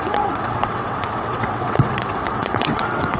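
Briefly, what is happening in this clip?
Indistinct, distant calls and shouts of soccer players and spectators, with many sharp, irregular clicks scattered throughout.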